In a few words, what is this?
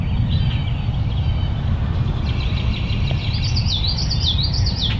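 songbird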